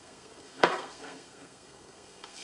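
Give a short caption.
Spatula knocking against a glass mixing bowl while thick peanut butter brownie batter is stirred.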